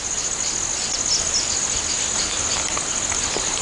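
Steady high-pitched insect chorus, a fine rapid pulsing like crickets chirring, with one sharp click just under three seconds in.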